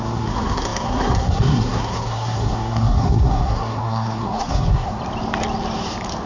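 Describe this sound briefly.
Footsteps and scuffing on a dry dirt-and-grass riverbank.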